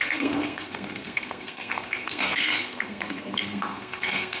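Suseeyam balls deep-frying in a kadai of hot oil, the oil crackling and spitting, with clicks of a perforated metal skimmer against the pan. The spattering comes from water left on the ladle meeting the hot oil, with one loud hissing splutter about two and a half seconds in.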